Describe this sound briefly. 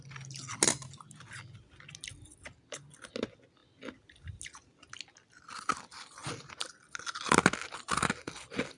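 Freezer frost being chewed close to the microphone: dense, irregular crunching.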